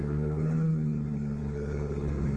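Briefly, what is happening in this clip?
Engine of an F Modified open-wheel race car running at low revs, close up on board, as the car slows to a crawl. The note is steady, with a few small dips and rises in pitch.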